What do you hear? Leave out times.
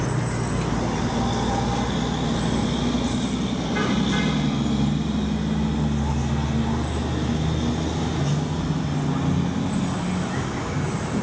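Street traffic.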